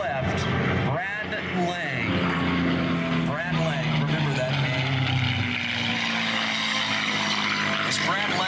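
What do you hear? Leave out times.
Red Tail P-51C Mustang's Merlin V-12 engine running at speed on a close pass.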